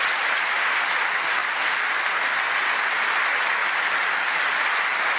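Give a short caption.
A large audience applauding.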